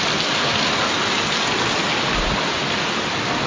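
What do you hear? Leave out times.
Steady rushing of water, an even hiss with no separate drops or splashes.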